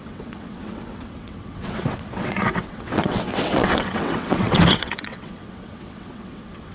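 Rustling and crunching handling noise as the camera or rifle is shifted, ending in one sharp knock about four and a half seconds in.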